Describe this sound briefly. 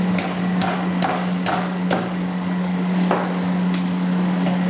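A meat cleaver chopping blocks of frozen fish on a wooden board: repeated sharp, irregular knocks as the blade strikes through the ice-hard fish into the wood, over a steady low hum.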